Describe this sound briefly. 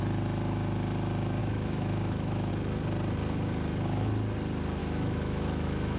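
A 6.5 hp Predator single-cylinder four-stroke engine running steadily under load, driving a small boat across shallow floodwater.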